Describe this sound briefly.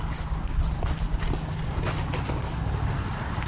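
Boxing gloves smacking punch mitts in quick runs of combinations, with footsteps shuffling on grass.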